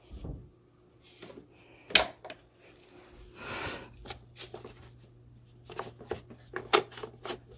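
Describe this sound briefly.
Scattered handling clicks and rustles.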